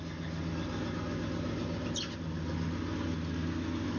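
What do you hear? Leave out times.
A Dodge 318 V8 in a 1970 D100 pickup running steadily, heard from inside the cab, with a few short drops in level.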